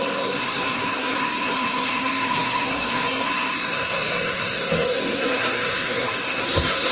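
Bagless upright vacuum cleaner running on carpet: a steady motor hum with a high whine, with two dull knocks about four and a half and six and a half seconds in.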